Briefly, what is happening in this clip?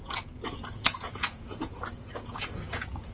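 Close-miked wet chewing and lip-smacking of soft yam fufu with egusi soup eaten by hand.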